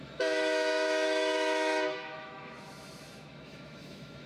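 Diesel locomotive air horn sounding one blast of about a second and a half, several notes at once, over the steady running of the passing locomotives' diesel engines.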